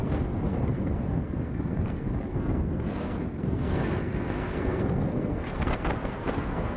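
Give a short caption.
Wind buffeting the microphone of a moving Yamaha RX100 motorcycle, with its two-stroke single-cylinder engine running steadily underneath.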